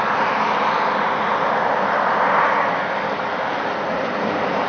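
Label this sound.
train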